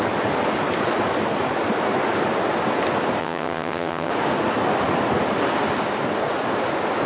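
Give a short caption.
Sea surf washing against a breakwater of concrete blocks, a steady rush of water.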